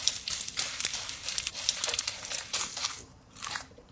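A giant Snickers bar being unwrapped and eaten: the wrapper crinkles and the bar crunches in a dense run of small, irregular crackles lasting about three seconds, with one short burst near the end.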